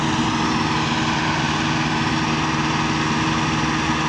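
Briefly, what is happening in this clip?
Diesel tractor engines, a Mahindra 585 in the lead, running hard under load as they tow a Sonalika tractor stuck in deep mud.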